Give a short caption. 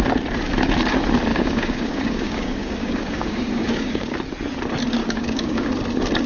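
Mountain bike ridden along a dirt forest singletrack.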